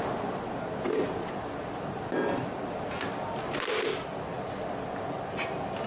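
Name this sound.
kitchenware handling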